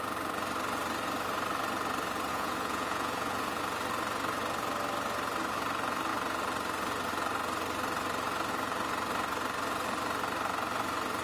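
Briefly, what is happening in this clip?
Super 8 film projector running steadily: the even mechanical noise of its motor and film transport, picked up while the silent film was being copied.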